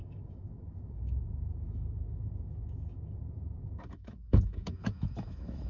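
A car door being opened from inside. A few clicks as the interior handle is pulled, then a sharp latch clack about four and a half seconds in, followed by smaller knocks as the door is pushed open. A steady low rumble underlies it and grows louder near the end as the door opens.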